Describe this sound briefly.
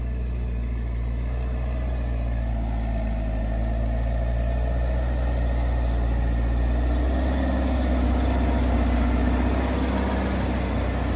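Tractor diesel engine running steadily as it pulls a rotary tiller through a flooded rice paddy.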